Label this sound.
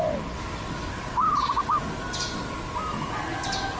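dove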